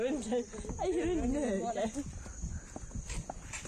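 Women's voices in the first half, then footsteps on a leaf-strewn dirt path, under a steady high insect buzz.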